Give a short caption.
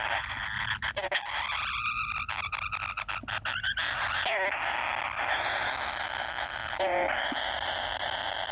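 Collared kingfisher nestlings giving harsh, raspy begging calls almost without a break.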